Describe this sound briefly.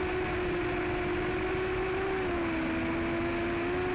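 A racing quadcopter's four Emax RS2205 2600kV brushless motors and 5-inch propellers whine steadily in flight, with a constant rush of wind, as heard from the onboard camera.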